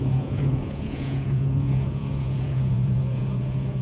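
A small open boat's motor running at a steady cruising speed with a constant low hum, with wind on the microphone.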